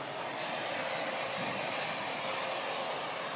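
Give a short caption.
Ocean surf breaking on a sandy beach, a steady rushing noise with no pauses.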